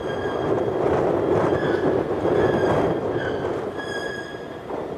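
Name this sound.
locomotive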